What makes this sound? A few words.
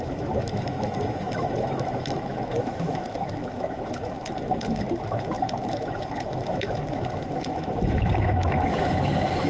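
scuba bubbles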